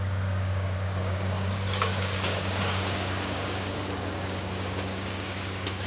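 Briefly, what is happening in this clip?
Heavy diesel engines of a Cat 395 excavator and a Cat 775G haul truck running steadily.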